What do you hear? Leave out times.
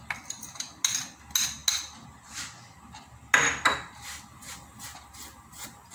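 Metal spoon clinking against a small container and tapping on a nonstick frying pan as za'atar topping is scooped and spread over flatbread dough.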